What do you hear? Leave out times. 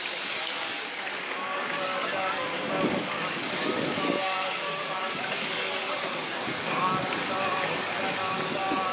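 Indistinct voices of people talking, with no clear words, over a steady hiss of wind and spraying water jets.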